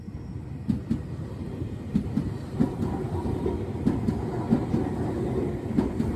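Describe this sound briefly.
Meitetsu 3500 series electric train passing close by, its wheels clacking over the rail joints, growing louder as it draws near.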